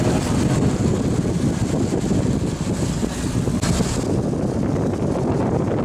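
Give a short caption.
Moving vehicle's steady engine and road rumble, with wind on the microphone.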